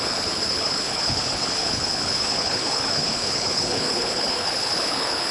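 Steady mechanical running noise with a constant high-pitched whine.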